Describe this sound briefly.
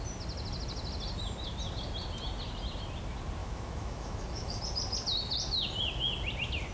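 A songbird singing two phrases, each a fast run of high notes falling in pitch.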